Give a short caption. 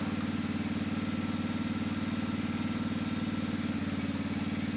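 Small air-cooled engine on a grain auger running steadily at close range, loud and even.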